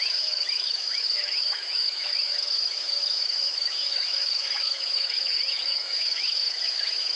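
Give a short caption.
Night-insect chorus: a continuous high trill from many insects, with a dense scatter of shorter chirps and clicks beneath it.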